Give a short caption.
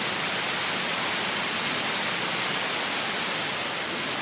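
Steady rush and splash of water falling from a small artificial waterfall onto stones and into a pool.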